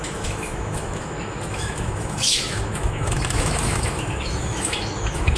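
Java sparrows fluttering their wings as they hop and fly about a small cage, with one louder burst of flapping about two and a half seconds in.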